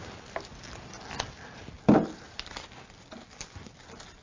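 Rustling and crinkling of hybrid tea rose stems and leaves being handled on a table, with a few small clicks and one dull knock about two seconds in.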